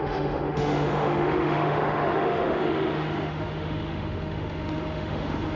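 AH-64 Apache helicopter flying, its rotor beating and engines running steadily; the sound turns brighter and fuller about a second in.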